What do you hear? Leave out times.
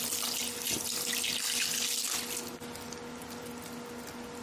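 Liquid cleaner poured from bottles onto crushed ice and a sponge in a plastic tub, splashing and trickling.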